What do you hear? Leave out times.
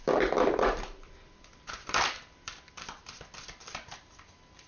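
A deck of oracle cards being shuffled by hand: a run of quick light card clicks and flicks.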